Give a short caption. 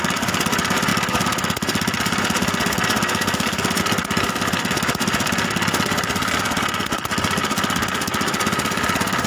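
Fishing boat's engine running steadily at trolling speed.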